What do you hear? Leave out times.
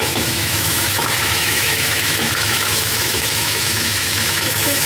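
Chicken pieces sizzling in hot oil in a nonstick pot, stirred with a wooden spoon.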